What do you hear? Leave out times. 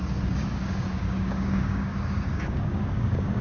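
Road traffic: vehicle engines running nearby with a steady low hum.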